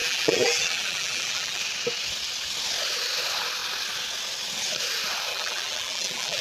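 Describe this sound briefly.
Marinated chicken pieces sizzling steadily in hot mustard oil in a kadai.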